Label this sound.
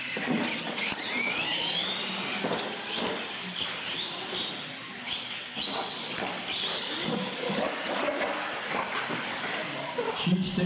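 RC truck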